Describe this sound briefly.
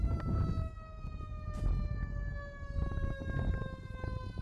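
Fire engine siren winding down in one long wail that falls slowly in pitch, with irregular thumps and rumble underneath.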